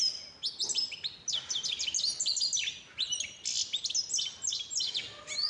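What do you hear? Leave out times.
Caged goldfinch singing.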